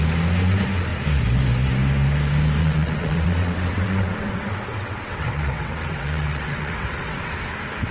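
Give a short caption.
Car driving away: its engine note rises and falls several times.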